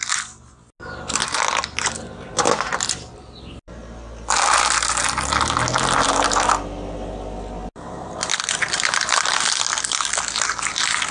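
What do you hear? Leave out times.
A car tyre rolling over and crushing brittle hard candy, plastic straws and cardboard candy boxes: a run of separate crunches, cracks and crackling of plastic and packaging.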